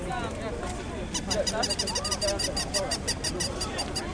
Zakopane, Krupówki, Pieski Szczekające/Barking Puppy Toys
Zakopane, Poland, 20 July 2011, ~14:00